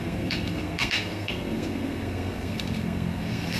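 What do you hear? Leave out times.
Scattered faint clicks and light handling noise as a spool of red ribbon is picked up and ribbon is drawn off it, over a faint low hum.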